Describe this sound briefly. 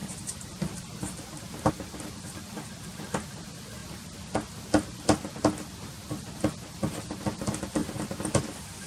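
Soft pastel stick dabbed and scratched against pastel paper.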